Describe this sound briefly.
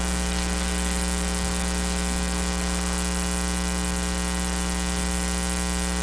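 Steady electrical mains hum with many evenly spaced overtones and a faint hiss, with a few faint brief small sounds.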